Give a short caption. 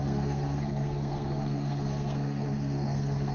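AgustaWestland turbine helicopter running on the ground with its rotor turning.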